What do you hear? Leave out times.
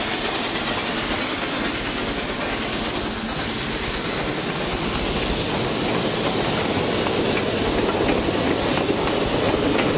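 Robert Dollar #3, a 2-6-2 steam tank locomotive, and its passenger coach running past on the track.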